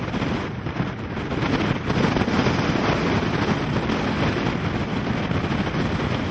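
Strong, gusty wind buffeting the camera microphone, a dense rushing rumble that builds about one and a half seconds in and then holds steady.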